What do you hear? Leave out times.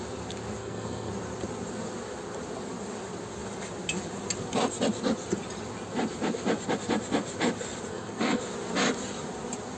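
Honeybees humming steadily over an open hive.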